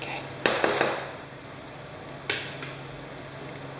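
Curry sauce bubbling in a frying pan on a gas burner as it comes to the boil, with a few sharp knocks, twice about a second in and once more halfway through.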